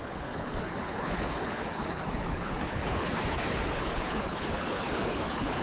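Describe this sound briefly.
Swift, silty river current rushing and splashing around a packraft through a riffle, with wind buffeting the microphone.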